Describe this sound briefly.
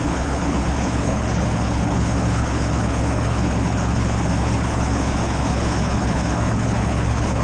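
Steady low drone of a ferry's engines and machinery, with an even rushing noise over it.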